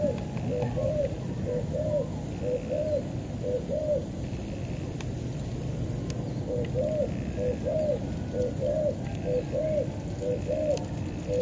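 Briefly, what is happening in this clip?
Spotted dove cooing.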